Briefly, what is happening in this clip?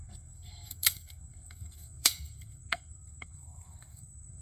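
Dry sticks knocking and clacking together as they are stacked into a fire lay over mud-packed fish, with a few sharp clacks.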